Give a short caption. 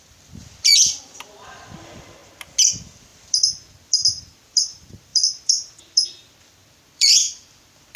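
Lovebird giving a long, very rapid chattering trill.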